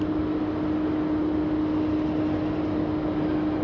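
Steady mechanical hum: one constant droning tone over an even hiss, unchanging throughout.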